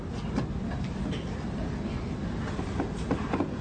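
A few light wooden knocks and clicks from a wooden Montessori geometric cabinet's drawer and shape trays being handled, over a steady hiss and rumble of old film sound.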